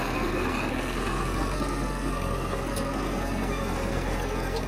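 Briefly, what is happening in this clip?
Heavy diesel earthmoving machinery running.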